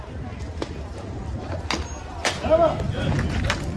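A pitched baseball smacking into a catcher's mitt with one sharp pop about two and a half seconds in, under distant voices calling from the bench and stands, followed by a short call.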